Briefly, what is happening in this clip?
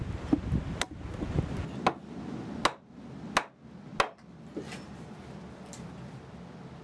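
Small Robin Wood carving axe chopping birch wood.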